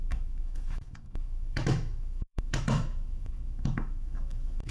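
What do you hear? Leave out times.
LEGO Technic plastic pieces being handled and snapped together: irregular sharp clicks and small rattles as pins and beams are pushed into place.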